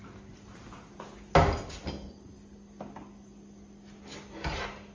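A metal cooking pot with a glass lid being handled and set at a kitchen sink: one sharp knock a little under one and a half seconds in, then a few fainter knocks and clinks, over a faint steady hum.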